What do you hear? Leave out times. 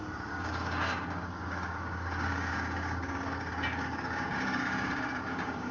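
An engine running steadily at idle.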